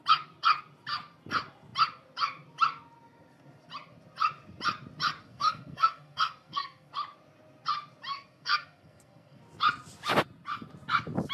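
Pug puppy yapping at a rabbit in quick runs of short, high barks, about three a second, with brief pauses between runs; the puppy is afraid of the rabbit. A single loud knock comes about ten seconds in.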